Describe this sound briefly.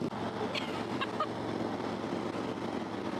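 Motorcycle riding along, recorded from the bike.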